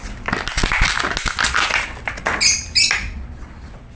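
Plastic-and-cardboard blister pack being torn open by hand: dense crinkling and crackling that dies away about three seconds in.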